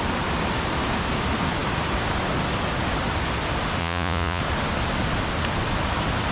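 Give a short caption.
Steady rushing of river water flowing over small cascades beside the trail.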